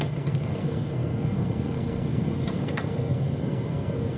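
Steady rumble of street traffic, with a few sharp clicks of a metal spoon against plates and the steel counter.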